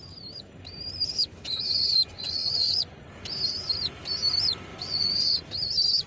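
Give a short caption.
Pigeon squabs about two weeks old squeaking to beg while a parent pigeon feeds them beak to beak.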